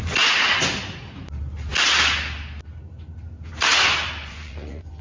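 Three sharp cracks of a baseball bat hitting pitched balls in batting practice, about two seconds apart, each with a short ringing tail.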